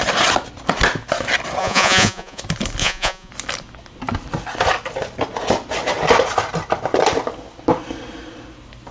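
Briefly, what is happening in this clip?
A trading-card blaster box being torn open by hand, its wrapping and cardboard crinkling and tearing, with the foil packs inside rustling as they are pulled out and stacked. The handling is busy with sharp crackles and clicks.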